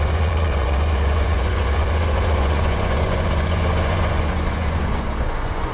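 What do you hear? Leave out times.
A 1996 Chevy K1500's 6.5-litre turbo diesel pulling through a straight-piped 4-inch turbo-back exhaust.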